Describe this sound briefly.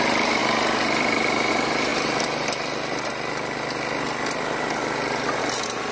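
8-horsepower Briggs & Stratton engine on a Montgomery Ward snowblower, running steadily with small rises and falls in level.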